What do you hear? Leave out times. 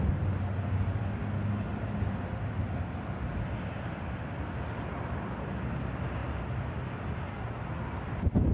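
EMD SD45 diesel locomotive's 20-cylinder two-stroke engine idling with a steady low rumble, with wind buffeting the microphone.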